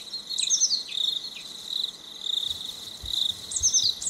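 Night insects chirping in a steady, repeating chorus. A second caller gives short falling chirps about half a second in and again near the end.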